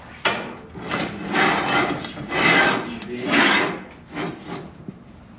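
A metal roof-rack load bar scraping as it is slid by hand along the rack's slotted rail, in several rough rasping pushes.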